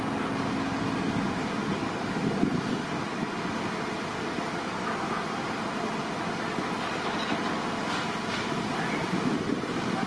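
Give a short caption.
Steady rushing noise of a fire scene: fire-engine machinery and water jets from a turntable ladder's monitor.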